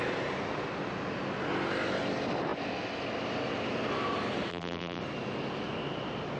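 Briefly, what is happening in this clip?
Steady road noise from riding a motorbike through city traffic: engine drone mixed with the rush of moving air and passing vehicles.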